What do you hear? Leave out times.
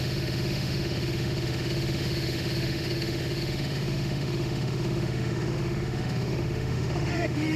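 Boat engine running steadily at an even speed, a constant low drone with no change in pitch.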